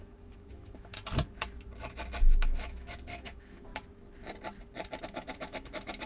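Scissors snipping through folded lining fabric on a table: a few scattered snips, then a fast, even run of short cuts in the second half. A low thump on the table about two and a half seconds in is the loudest sound.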